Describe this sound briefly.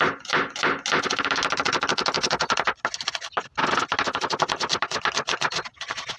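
Kitchen knife slicing an onion into half-rings on a bamboo cutting board, the blade knocking on the wood with every stroke.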